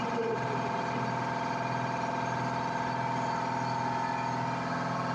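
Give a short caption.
Hobby diode laser engraver running as it burns a design into wood: a steady mechanical hum of several tones from its motors and cooling fan.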